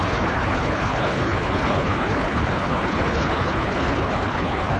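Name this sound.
waterfall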